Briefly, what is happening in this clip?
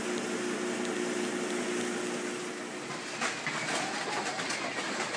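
Recycling separation machinery running: magnetic conveyors and an eddy current separator carrying crushed material and flakes, with a steady mechanical hiss and hum.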